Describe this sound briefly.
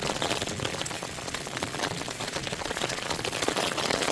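Rain falling steadily on a wet asphalt road and the roadside plants, heard as an even hiss dotted with many close, sharp drop hits.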